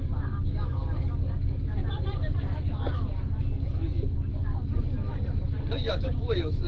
福澳碼頭, Nangan Township - In the cabin
In the cabin, Tourists